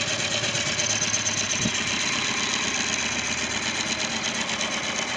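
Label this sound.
outboard motor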